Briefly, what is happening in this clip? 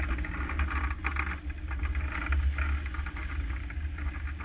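Steady wind rush and low rumble of airflow buffeting a camera mounted on a hang glider's wing during a low glide.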